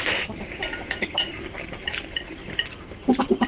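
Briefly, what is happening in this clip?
Noisy eating from a bowl.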